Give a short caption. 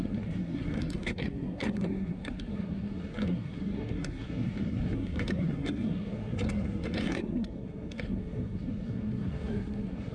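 Mountain bike rolling along a dirt road: a steady rumble from the knobby tyres on the packed dirt and gravel, with frequent sharp clicks and rattles as the bike jolts over bumps.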